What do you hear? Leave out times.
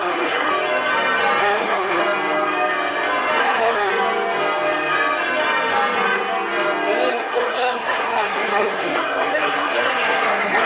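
A ring of eight church bells, cast by John Taylor in 1913 with an E-flat tenor. First the tenor is turned over on its own.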